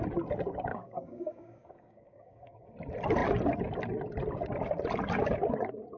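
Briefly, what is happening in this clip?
Scuba diver breathing underwater through a regulator.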